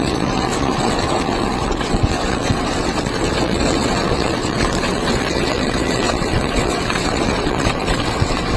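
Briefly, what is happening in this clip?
Wheels of a home-built electric longboard rolling fast on asphalt, a steady rush of road noise with a faint electric motor whine.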